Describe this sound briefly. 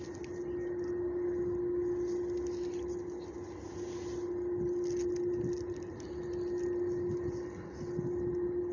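A steady mechanical hum holding one pitch throughout, with irregular rustling and handling noise over it.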